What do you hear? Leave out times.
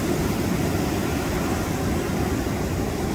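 Sea surf: a big wave breaking and washing in over a flat rock shelf at the waterline, a steady loud rushing noise with a deep rumble underneath.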